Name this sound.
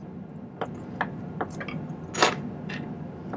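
silver jewelry pieces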